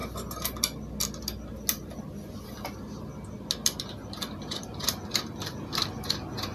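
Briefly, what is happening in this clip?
Small metallic clicks and clinks from a steel worm-drive hose clamp being handled and its screw turned with a screwdriver.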